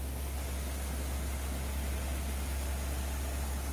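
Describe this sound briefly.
Grain-cleaning and seed-sizing machine running steadily: a deep motor hum under the rushing hiss of its fan's air stream, with wheat seed falling through the separation column.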